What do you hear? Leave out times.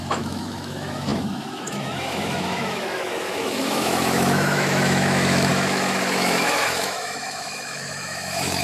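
Mahindra 275 DI tractor's diesel engine revving and labouring as it pulls its trailer through soft mud, the engine note swelling and easing repeatedly.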